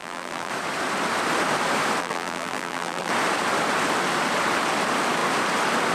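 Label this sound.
water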